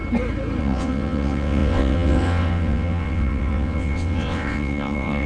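A motor scooter passing close by, its engine rumble swelling to its loudest about one and a half seconds in and then fading, with voices chattering around it.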